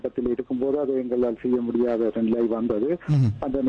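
Speech only: a man talking steadily, with thin, telephone-like sound.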